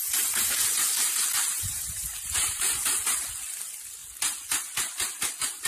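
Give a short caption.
A wooden stick rapidly beating a bundle of dry plant stalks held upside down, threshing the seed out.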